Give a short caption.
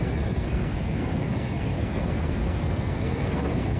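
Ocean surf breaking and churning against coastal rocks: a steady wash of waves and foam.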